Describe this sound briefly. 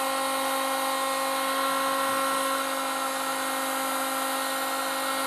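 Black & Decker electric heat gun running steadily: a constant motor whine over a rush of air, blowing hot air onto a clamped Lexan sheet to soften it for bending.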